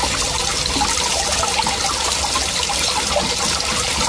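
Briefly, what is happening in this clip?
Water from a small rock waterfall trickling and splashing over stone ledges into a pool below, as a steady, even splashing.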